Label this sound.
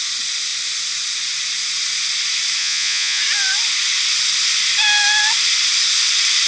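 cat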